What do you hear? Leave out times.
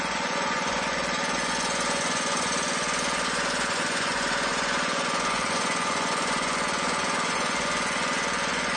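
Single-cylinder petrol engine of an Oka walk-behind tractor running steadily.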